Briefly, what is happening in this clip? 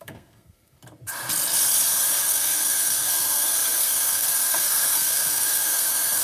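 Soaked foam sponges squeezed and wrung by hand in a stainless steel sink, liquid squelching and splashing out in irregular bursts.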